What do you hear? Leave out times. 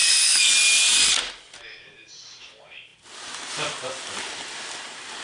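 Makita cordless drill running in a few bursts on a plastic milk crate: a short run.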